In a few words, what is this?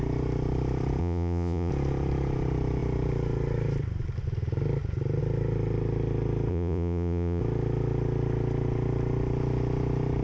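dirt bike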